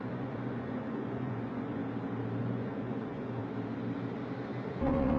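Engines running with a steady hum. About five seconds in, the sound cuts abruptly to a louder engine drone.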